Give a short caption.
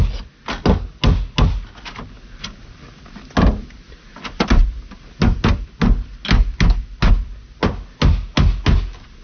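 Claw hammer driving nails through sheet-metal flashing into a plywood deck.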